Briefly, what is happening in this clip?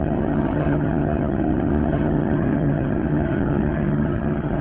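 Dark ambient drone piece: a dense, steady wash of droning noise, heaviest in the low and middle range, with no beat and no clear tones, swelling and easing slightly.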